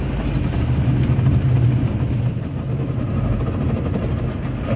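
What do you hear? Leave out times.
Speedboat outboard engine running steadily, with a rushing noise of wind and water over its hum.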